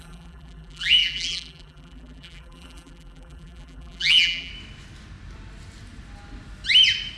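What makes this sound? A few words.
parrot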